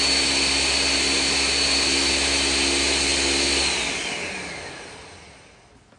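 Ninja 1500-watt blender running at full speed on its crush setting, blending a fruit-and-ice smoothie, with a steady high motor whine. About three and a half seconds in it is switched off and the motor winds down, the whine falling in pitch and fading out over about two seconds.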